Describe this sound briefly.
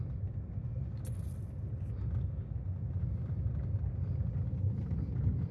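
Car driving on an unpaved dirt road, heard from inside the cabin: a steady low rumble of the moving car.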